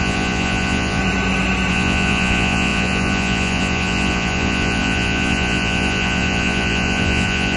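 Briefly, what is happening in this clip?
CNC machine's circular saw blade spinning with a steady whine as it cuts along the edge of a Japanese cedar slab.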